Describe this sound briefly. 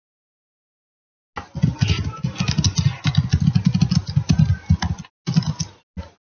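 Typing on a computer keyboard.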